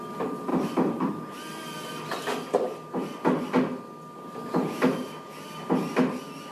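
Irregular knocks and clatter of wooden boards and panels being handled and set into a steel frame, about a dozen sharp knocks at uneven intervals, over a steady machine hum with a constant high tone.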